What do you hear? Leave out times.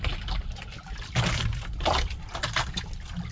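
Sea water running and lapping against a fishing boat's hull in a strong current, with scattered light clicks of spoons on plates and bowls.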